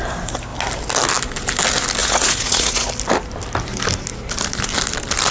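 Small clear plastic bag crinkling in the hands as it is handled, in irregular crackles, with a sharper crackle near the end.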